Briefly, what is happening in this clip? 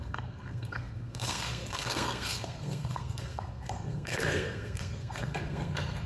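Giant panda biting and chewing a fresh bamboo shoot: a steady run of small crisp crunches, with louder crunching bites into the fibrous stalk several times.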